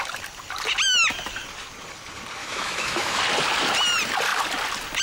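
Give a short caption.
A shoal of small fish thrashing and splashing in shallow water in two bouts, with terns giving several short, sharp calls over it.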